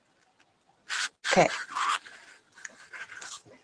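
Over a video call, a short breath and then a single spoken "okay" with a falling pitch, about one and a half seconds in, followed by faint breathy, rustling noises.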